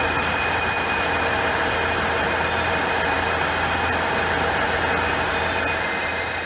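Steady high-pitched whine over a low hum from E129-series electric trains standing at the platform, holding one pitch throughout and fading near the end.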